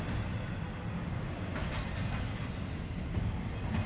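Norfolk Southern intermodal freight train rolling past: a steady low rumble of wheels on rail, with a few faint clicks.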